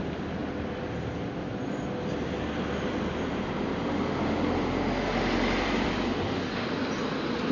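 Street traffic noise: a motor vehicle's low engine rumble over a steady hiss of the street, growing somewhat louder a little past the middle and then easing.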